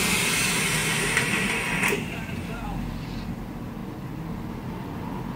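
Long drag on a dripping atomizer on a vape mod: a steady hiss of air being drawn through the hot coil for about two seconds, cut off by a click. A softer, breathy exhale follows.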